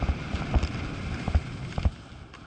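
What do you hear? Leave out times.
Skiing heard from the skier's own camera: skis scraping over packed snow and wind rushing on the microphone, with many short knocks and bumps.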